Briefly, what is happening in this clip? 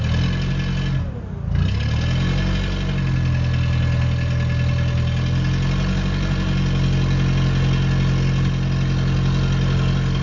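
Propane-fuelled engine of a 1994 Hyster S50FT forklift running steadily.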